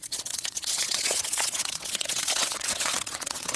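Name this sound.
card pack wrapper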